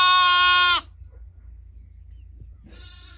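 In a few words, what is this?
goat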